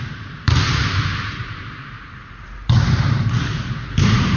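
Football being kicked and bouncing on a hard floor in a futnet rally: three sharp thuds, about a second in, near three seconds and just after four seconds. Each one rings on in the echoing sports hall.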